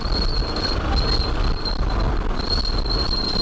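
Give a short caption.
Motor traffic in a narrow street, heard close up.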